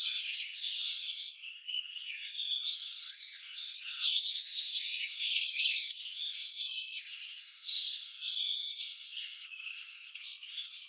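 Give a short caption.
Birdsong chorus: many birds chirping and trilling at once in quick, overlapping calls, swelling and fading in loudness.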